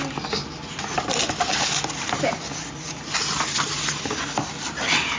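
Paper pages of a paperback picture book turned and rustled by hand, a run of soft crackles and taps.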